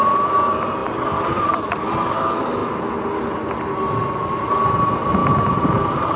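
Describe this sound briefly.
Sur-Ron X electric dirt bike's motor and belt drive whining while riding, several tones rising and falling together with speed, over wind and tyre rumble.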